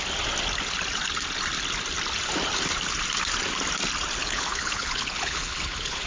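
Water steadily trickling and running through a beaver dam that has been opened up to let it flow, with a couple of faint clicks about halfway through.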